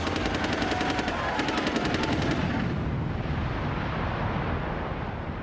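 Rapid automatic gunfire: a long burst of closely spaced shots lasting about two and a half seconds, then stopping. It is followed by a rumble that slowly dies away.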